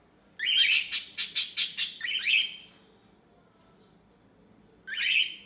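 Small pet parrots squawking: a quick run of loud, harsh calls lasting about two seconds, then a single rising call near the end.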